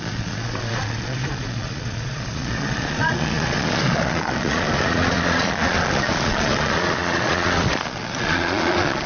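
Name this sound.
off-road vehicle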